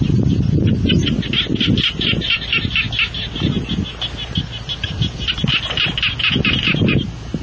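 Rapid high chattering calls in two runs, about one and five seconds in, over rustling and scraping of dry leaves, twigs and soil being handled.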